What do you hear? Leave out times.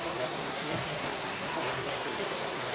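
Rocky mountain stream rushing over boulders in small cascades, a steady full rush of water.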